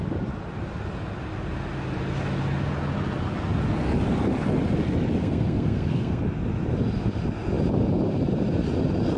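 Heavy diesel trucks, a Mitsubishi Fuso and an Isuzu, running under load as they climb a steep hill, a continuous engine drone with a steady low hum for a couple of seconds. It grows louder and fuller near the end as the Fuso draws close.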